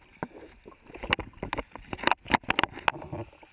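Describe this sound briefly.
Sea water sloshing and slapping around a camera floating at the surface.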